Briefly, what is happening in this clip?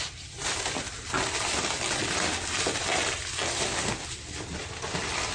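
Plastic packing bags crinkling and rustling as they are pulled out of a cardboard box.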